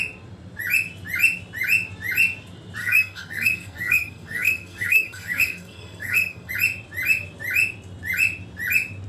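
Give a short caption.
A pet parrot calling over and over.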